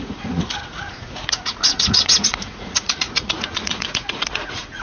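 Mame shiba puppy making soft, low whimpering sounds in the first second. From about one and a half seconds in there is a dense run of rapid crackling clicks.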